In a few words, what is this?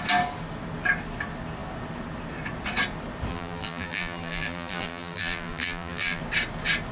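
exhaust pipe clamp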